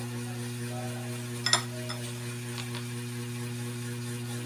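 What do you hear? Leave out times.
A steady low electrical-sounding hum.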